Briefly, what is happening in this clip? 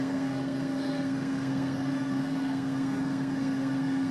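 The ferry Salish Eagle's engines and machinery running steadily: a loud, constant low hum over a noisy mechanical bed.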